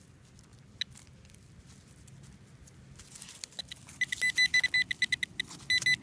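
Handheld metal-detecting pinpointer beeping rapidly and loudly, about eight high beeps a second, starting about three and a half seconds in with a brief break near the end. It is sounding off on a metal target, the buried Minié ball still in the hole. Before it starts there is only faint handling noise and a click.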